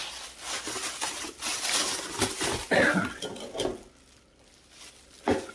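Plastic shopping bags rustling and crinkling as they are handled, stopping about four seconds in. One short, sharp sound comes near the end and is the loudest thing heard.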